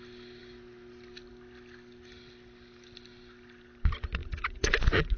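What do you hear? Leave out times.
Water swishing around a racing kayak, with a powerboat's engine droning steadily in the distance, its pitch sinking slowly.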